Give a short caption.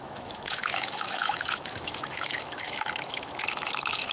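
Hot brown-sugar, butter and water syrup pouring from a small cast iron pot and trickling and splattering onto apples in a cast iron Dutch oven.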